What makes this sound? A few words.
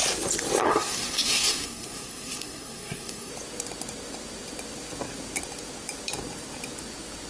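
kitchen utensils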